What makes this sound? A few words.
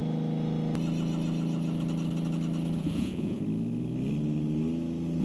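engine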